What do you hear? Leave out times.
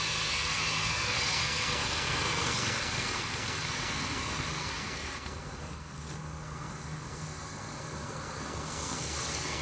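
Airbus A319's jet engines running at taxi power as the airliner taxis past: a steady whine over a low rumble.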